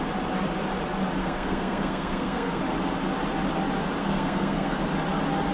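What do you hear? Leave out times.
Osaka Municipal Transportation Bureau 66 series subway train (early-batch GTO-VVVF car) running between stations, heard from inside the car.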